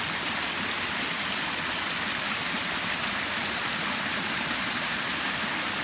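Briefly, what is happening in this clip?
Rain-swollen woodland creek rushing and splashing over a small drop, a steady, even rush of water. The creek is swollen with runoff from a downpour of over three inches.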